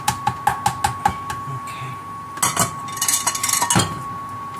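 A stick blender's head tapped quickly against the rim of a plastic tub, about six light taps a second that die away after a second and a half. Then a louder knock, a short clatter and a final knock as the blender and kitchen things are set down.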